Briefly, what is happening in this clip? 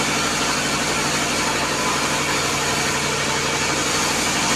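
Vertical bandsaw mill running, its blade sawing through a timber slab pushed along the table by hand. The saw's drive makes a steady, even drone underneath.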